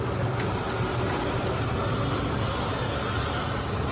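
Steady low mechanical hum with a few faint clicks over it.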